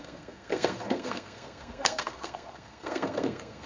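Waste-sorting line ambience: plastic bottles and wrappers clicking and rustling as they are picked from the conveyor, with sharp clicks about two seconds in and at the end. Indistinct low wavering vocal sounds come in between.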